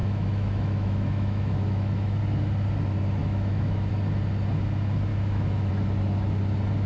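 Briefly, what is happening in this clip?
Diesel engine of a heavy machine pulling a drainage tile plow, heard from inside the cab: a loud, steady drone at constant pitch under load.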